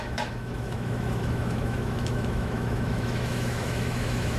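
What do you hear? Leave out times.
Eggs sizzling steadily in hot oil in a nonstick frying pan, with a slotted spatula scraping and knocking against the pan a few times.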